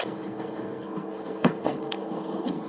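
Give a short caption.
A thin sheet of rolled-out dough rustling and crackling with many small clicks as it is unrolled from a rolling pin and spread over a table.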